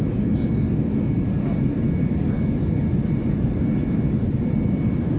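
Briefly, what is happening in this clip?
Steady cabin noise of an Airbus A320 in flight, heard inside the cabin at a window seat: an even, deep rumble of the engines and airflow, with faint steady whining tones above it.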